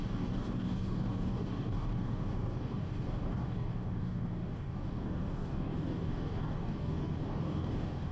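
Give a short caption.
Septic truck's engine running steadily under way, heard from inside the cab.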